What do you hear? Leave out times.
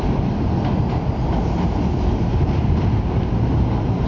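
R46 subway train approaching on elevated tracks and pulling into the station, its rumble growing steadily louder as it nears.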